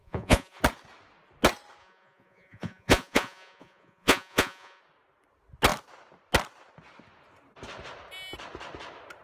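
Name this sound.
handgun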